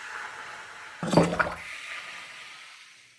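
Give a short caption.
Water rushing and gurgling up into an upturned graduated cylinder, sucked up by the partial vacuum left as the burning rubbing alcohol inside uses up the air.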